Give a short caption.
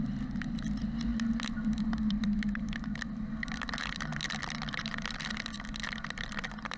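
Rain pattering on a moving car's roof and windshield, heard from inside the cabin.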